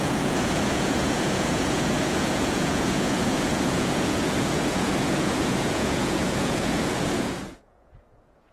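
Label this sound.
waterfall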